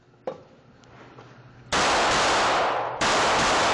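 Rapid 9mm pistol fire from a Gen 4 Glock 17 in a small indoor room, so loud that the shots run together into one clipped blare from about two seconds in, with a short break about a second later. A single knock is heard about half a second in.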